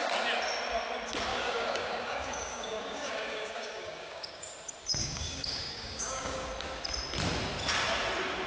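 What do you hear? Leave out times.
Futsal ball being kicked and bouncing on a sports-hall floor, the knocks echoing in the large hall, with players calling out.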